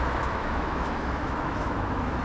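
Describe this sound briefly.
City street traffic: a steady wash of road noise.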